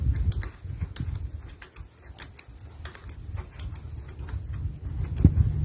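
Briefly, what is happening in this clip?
Small, irregular metallic clicks of a spanner turning the terminal nuts on a Paris Rhône starter solenoid.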